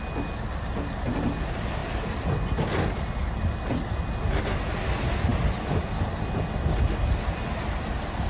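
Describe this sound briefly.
Heavy truck's diesel engine running while it reverses to push the extendable semitrailer closed.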